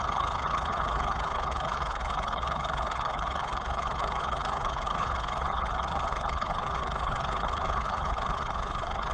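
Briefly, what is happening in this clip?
Farmall H tractor's four-cylinder gasoline engine idling steadily, heard close to its freshly reinstalled carburetor.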